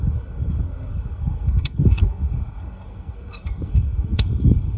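A caulking gun clicking a few times as its trigger is squeezed, sharp short clicks over a low, uneven rumble.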